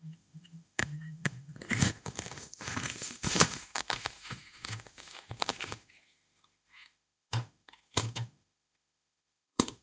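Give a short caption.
Electric arcing crackling and snapping where an alligator clip touches a pencil-lead carbon rod carrying 30 volts. It comes as irregular runs of sharp cracks with silent gaps between them.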